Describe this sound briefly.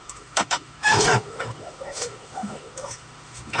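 Irregular clicks and knocks of fittings and tools being handled at an electric water pump mounted on a steel tank during installation.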